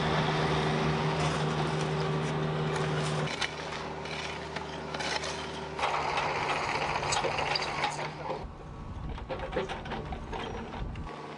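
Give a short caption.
Mini excavator's diesel engine running steadily as a constant low hum.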